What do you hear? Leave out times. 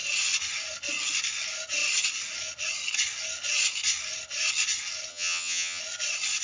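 A chef's knife blade being drawn back and forth across a whetstone: a scraping rub repeated in a steady rhythm of strokes.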